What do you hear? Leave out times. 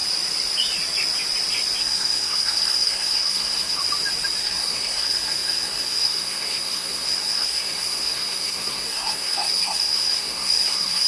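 A steady, high-pitched insect drone, with scattered faint bird chirps.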